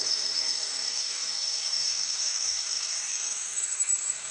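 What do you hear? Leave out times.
Shay geared steam locomotives working a train, with loud, steady steam hiss.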